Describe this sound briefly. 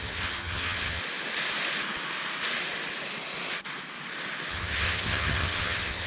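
Garden hose with a pistol-grip spray nozzle spraying a fan of water onto black mulch film.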